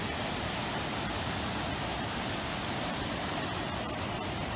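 Steady rushing roar of a waterfall and its cascades pouring over rock ledges into a churning pool.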